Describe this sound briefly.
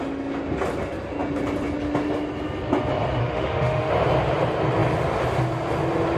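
Sotetsu 8000 series electric train heard from inside the car as it picks up speed.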